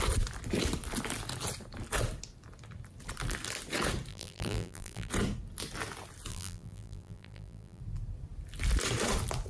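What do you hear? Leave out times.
Hands kneading and squeezing a large mass of glossy slime mixed with foam beads: sticky crackling, made of dense runs of small clicks and pops.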